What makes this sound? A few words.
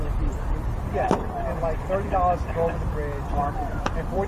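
baseball glove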